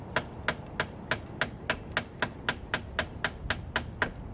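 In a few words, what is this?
hammer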